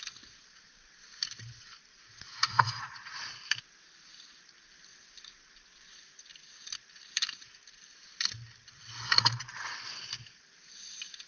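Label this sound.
skis on snow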